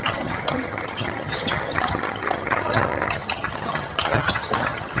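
Table tennis ball clicking off the bats and the table in a rally, with voices in the background of a large hall.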